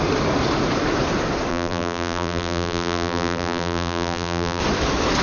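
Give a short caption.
Surf washing against jetty rocks, with wind gusting across the microphone; the noise swells and eases in slow surges.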